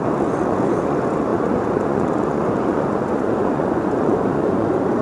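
Steady rushing roar of high floodwater pouring over and past a dam.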